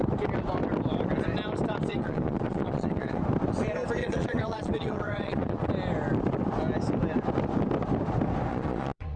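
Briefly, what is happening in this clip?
Voices talking and laughing inside a moving car, loud and continuous over the cabin's road noise.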